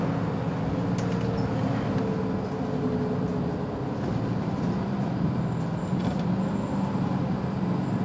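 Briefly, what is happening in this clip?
Mercedes-Benz Citaro C2 city bus heard from inside while under way: its engine and drivetrain run steadily with road noise, the engine note shifting with speed.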